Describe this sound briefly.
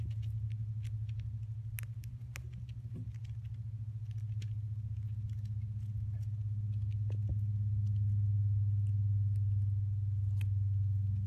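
Dwarf hamster nibbling seeds and shifting in paper bedding: small scattered clicks and crackles.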